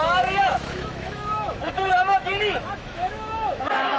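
A voice speaking loudly over background crowd babble, with a low rumble underneath in the first couple of seconds.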